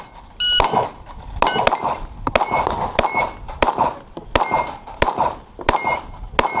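A Glock 21 .45 ACP pistol firing a string of about ten shots at steel plates over roughly six seconds, with a short ringing after several shots as plates are hit. A brief beep of a shot timer about half a second in starts the string.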